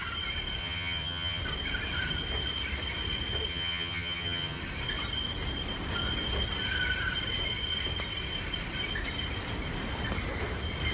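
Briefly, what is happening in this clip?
Subway train wheels squealing against the rails: a loud, steady, high screech of several tones that wavers slightly.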